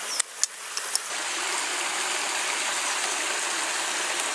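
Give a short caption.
A cooking pot with a paper plate held over it as a lid is shaken.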